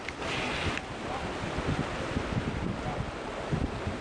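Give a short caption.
Wind buffeting the microphone over the steady wash of surf on rocks.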